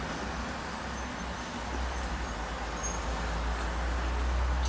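Low rumble of road traffic, swelling as a vehicle passes about three and a half to four and a half seconds in.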